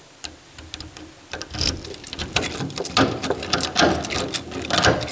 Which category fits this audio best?
Soundscapes > Indoors